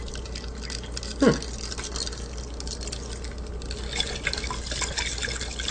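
Water sloshing and swirling inside a sealed glass jar as it is spun upside down, with one short sound dropping steeply in pitch about one and a half seconds in and a few light clicks later on.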